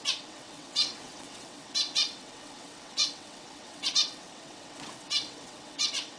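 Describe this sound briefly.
Zebra finches calling.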